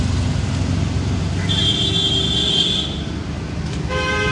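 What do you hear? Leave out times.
Road traffic rumbling, with vehicle horns honking.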